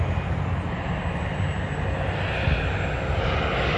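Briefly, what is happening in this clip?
Business jets on landing approach passing low overhead, their turbofan engines rushing with a thin high whine.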